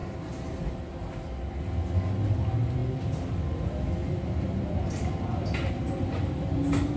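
Electric metro train (MTR M-Train) heard from inside the carriage: a steady running hum with a few knocks, and a traction-motor whine that rises in pitch in the second half as the train picks up speed.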